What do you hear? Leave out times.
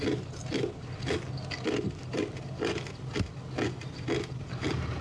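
Hard clear ice being bitten and chewed close to the microphone.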